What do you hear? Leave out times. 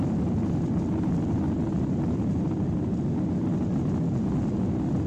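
Jet airliner's engines at takeoff thrust heard from inside the passenger cabin: a loud, steady low noise through the takeoff run, liftoff and initial climb.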